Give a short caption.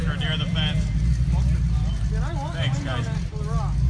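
Off-road vehicle's engine running as a steady low drone while it drives the dirt practice course.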